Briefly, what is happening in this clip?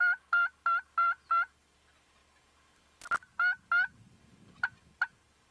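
Hen-turkey yelping.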